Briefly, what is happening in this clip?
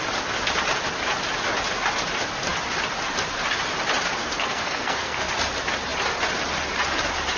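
Heavy rain falling steadily, with many separate drops ticking close by through the hiss.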